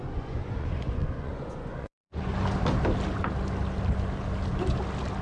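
A fishing boat's engine running steadily, with wind and water noise over it. The sound cuts out for a moment about two seconds in, then the engine hum carries on with a few sharp clicks.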